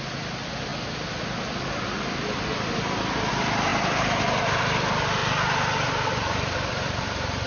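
A vehicle passing on the road: a steady rush that swells over a few seconds, is loudest around the middle, then fades away.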